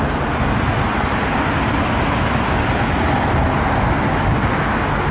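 Steady road traffic noise: a continuous rumble of passing cars, heaviest in the low end.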